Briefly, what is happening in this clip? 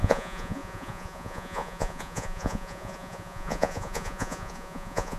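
Typing on a computer keyboard: irregular key clicks in short runs.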